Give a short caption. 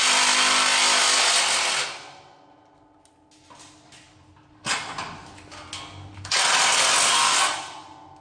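DeWalt cordless impact driver driving bolts into galvanized steel channel: three bursts of loud rattling hammering.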